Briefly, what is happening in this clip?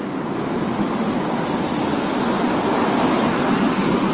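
City street traffic.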